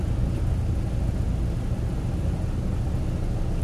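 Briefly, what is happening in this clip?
Steady low mechanical drone, like an engine or machine running at an even speed, with a few faint sharp clicks over it.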